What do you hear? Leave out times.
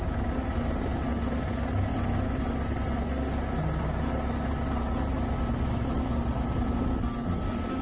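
Helicopter in flight: steady rotor and engine noise.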